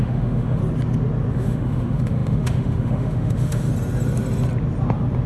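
Vending machine bill acceptor briefly whirring as its motor draws in a $5 bill, about two-thirds of the way through, over a steady low hum.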